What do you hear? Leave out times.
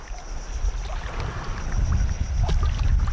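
Wind rumbling on the microphone over water sloshing at the water's edge.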